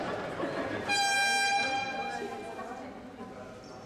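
Basketball scoreboard horn sounding once about a second in: a single steady, high, buzzing blare lasting under a second that lingers in the hall's echo. Voices murmur from the court and stands around it.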